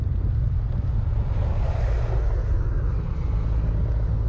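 Motorcycle on the move: a steady low rumble of engine and wind buffeting the microphone, with a brief swell of rushing noise about two seconds in.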